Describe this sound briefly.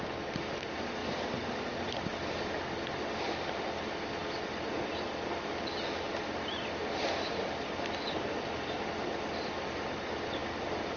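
Steady mechanical din of engines and machinery at a fishing port during unloading, with scattered faint high chirps and clicks over it.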